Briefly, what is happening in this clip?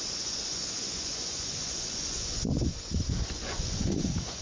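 Wind buffeting the microphone in gusts.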